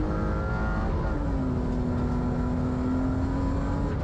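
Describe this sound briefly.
BMW rally car's engine at full stage pace, heard from inside the car: the engine note climbs through the revs and drops back at each gear change, over a steady rumble of tyres on gravel.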